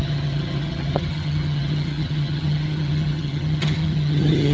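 Yamaha MT-09's three-cylinder engine idling steadily, with two light clicks, then revving up near the end as the bike pulls away.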